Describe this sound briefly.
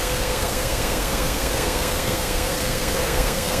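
Steady background hiss with a faint steady tone underneath, no events: the recording's noise floor between spoken lines.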